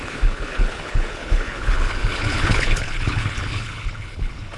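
Broken wave's whitewater rushing and fizzing over and around a bodyboard as it rides the wave in, heard at water level with an uneven low rumble from water buffeting the microphone.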